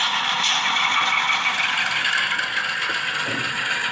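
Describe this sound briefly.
Piko H0 model trains running on the layout track, with a steady rattling clatter of wheels over the rails.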